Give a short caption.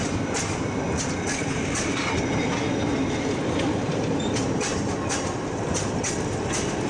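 EP07 electric locomotive and its passenger coaches rolling into the station past the platform: a steady rumble of wheels on rail.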